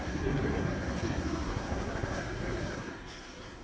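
Construction machinery outside, heard from indoors: a steady low rumble with a rapid pulsing that dims somewhat near the end.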